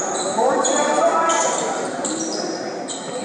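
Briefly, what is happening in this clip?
Basketball game in a gym: the ball dribbling on the hardwood court, short high sneaker squeaks, and players and spectators calling out.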